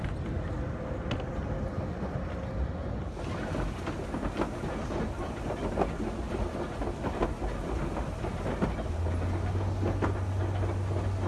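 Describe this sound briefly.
Electric tram running along the track, its wheels clicking over the rail joints amid steady running noise.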